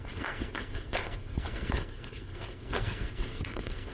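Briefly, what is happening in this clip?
A deck of cards being shuffled by hand: irregular soft clicks and rustles of cards against each other, with a few sharper snaps.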